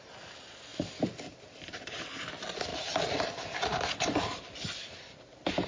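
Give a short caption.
Pages of a large picture book being turned by hand: paper rustling and sliding, with a few light taps and clicks.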